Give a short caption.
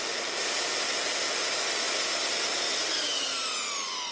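Makita 9403 4x24-inch belt sander running free, off the workpiece: a loud, steady motor whine with the belt whirring.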